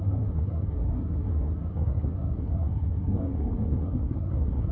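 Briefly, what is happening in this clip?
Harley-Davidson Fat Boy 114's Milwaukee-Eight 114 V-twin running steadily under way at cruising speed, through Vance & Hines Eliminator 300 PCX pipes.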